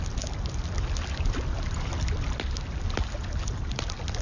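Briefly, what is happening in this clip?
Fire crackling, with sharp pops scattered through, over a steady sound of running, trickling water.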